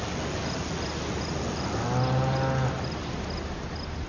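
Field insects such as crickets shrilling in one steady high-pitched drone, which breaks into rapid pulsed chirps about two seconds in. A faint low, drawn-out call sounds briefly in the middle.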